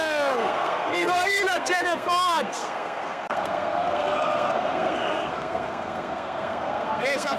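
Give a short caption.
Football stadium crowd chanting and singing.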